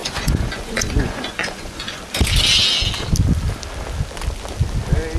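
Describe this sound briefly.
Footsteps crunching and rustling through dry leaf litter and grass, with irregular crackles and low thumps.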